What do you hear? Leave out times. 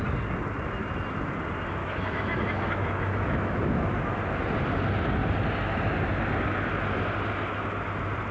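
A steady, engine-like drone with outdoor background noise and faint voices.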